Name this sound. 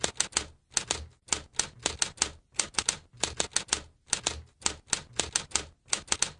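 typewriter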